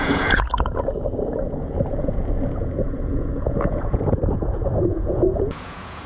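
Water splashing at the aquarium surface, then, about half a second in, the sound turns muffled to gurgling and bubbling as the camera is under water. The underwater sound cuts off abruptly near the end.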